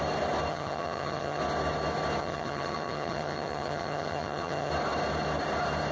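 Diesel locomotive engine idling at standstill: a steady low rumble with a regular throbbing pulse, and faint steady high whines over it.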